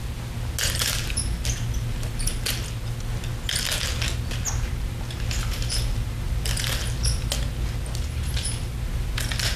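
Scattered faint clicks and light rattles of a nunchaku's sticks and chain being handled, over a steady low hum.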